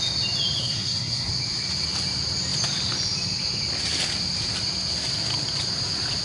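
Steady high-pitched drone of an insect chorus, with a few faint soft clicks.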